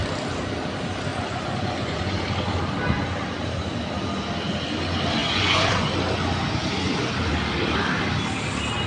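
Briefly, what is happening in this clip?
Street traffic: a steady mix of vehicle engines and road noise.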